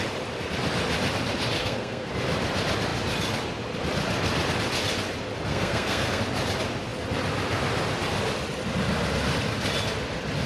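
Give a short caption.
Freight train of autorack cars rolling past at speed: a steady rumble of steel wheels on rail with a repeated clickety-clack as the wheels pass over rail joints.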